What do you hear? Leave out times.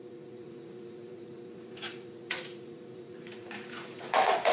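A sharp click.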